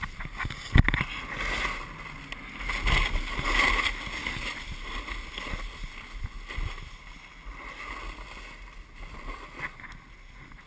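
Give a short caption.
Wind rushing over the camera's microphone and the hiss and scrape of edges carving packed snow during a fast downhill ride, rising and falling with the turns.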